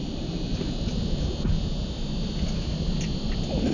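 Portable propane radiant heater hissing steadily and high-pitched, with one sharp knock about one and a half seconds in.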